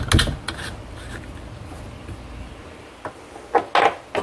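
Hard plastic clicks and light rubbing from a Bakelite lamp socket shell being handled and twisted by hand. There is a cluster of clicks at the start, then a few sharper single clicks near the end.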